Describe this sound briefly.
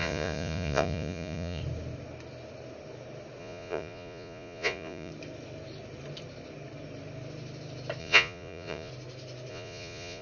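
A utensil stirring chicken pieces in a metal pan of simmering adobo sauce. It clinks and scrapes against the pan over a steady sizzle.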